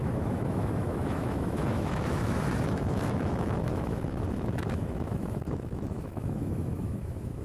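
Heavy wind buffeting and rushing over the microphone of a camera moving along at road speed, a loud steady rumble with no clear engine note.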